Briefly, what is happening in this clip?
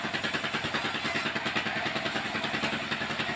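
Vertical band sawmill running steadily, its blade cutting lengthwise through a timber slab, with the machine's drive motor humming underneath.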